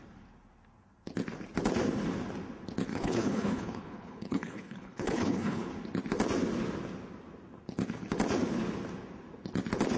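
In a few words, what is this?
firework cake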